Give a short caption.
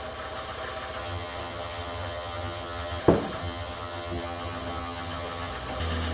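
Milling machine running with a small end mill cutting into an aluminium part, a steady machine hum with the cutting noise on top.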